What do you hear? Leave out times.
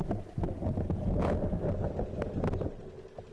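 Microphone handling noise through the PA system.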